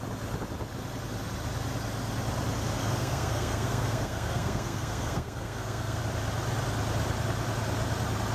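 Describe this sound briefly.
1987 Ford F250's 5.0-litre V8 gas engine idling steadily, heard close up at the open engine bay.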